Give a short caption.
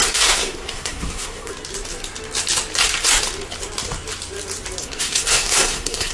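Panini Hoops basketball cards and their pack wrappers being handled, rustling and crinkling.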